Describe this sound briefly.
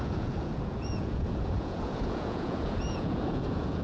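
Ocean surf breaking and washing up a sandy beach, swelling and easing in several slow surges, with wind buffeting the microphone.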